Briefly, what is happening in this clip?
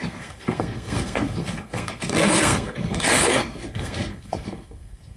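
Zipper on a tactical backpack being pulled open in several quick strokes.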